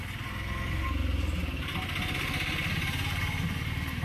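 A motor vehicle's engine running close by, growing louder over the first second and then holding steady.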